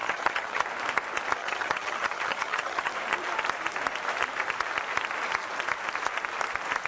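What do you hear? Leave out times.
A crowd applauding: dense, continuous clapping that eases off a little as it goes on, in greeting to a newly announced prom king and queen.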